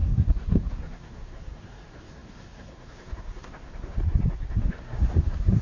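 Rough collie panting close to the microphone in quick breaths, fading for a second or so in the middle and picking up again.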